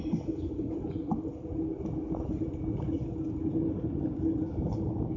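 City street ambience: a steady low hum over a continuous low rumble, with a few faint high-pitched tones near the start.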